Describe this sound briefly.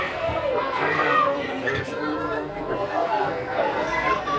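Young voices shouting and calling out over one another, the players' and sideline calls of a youth football match in play, with no clear words.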